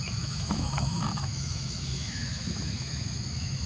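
Steady high-pitched insect chorus, a continuous drone in two high pitches, with a few faint clicks in the first second and a half.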